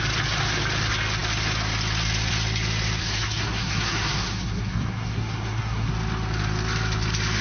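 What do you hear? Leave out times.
Green Climber LV600 remote-controlled slope mower's Kohler engine running steadily while its mulching head shreds olive tree branches with a dense crackling and splintering.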